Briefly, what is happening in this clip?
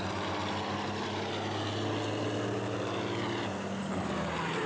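Diesel engines of drag-racing semi trucks at full throttle.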